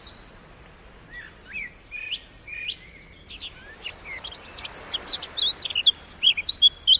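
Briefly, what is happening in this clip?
Several birds chirping and singing.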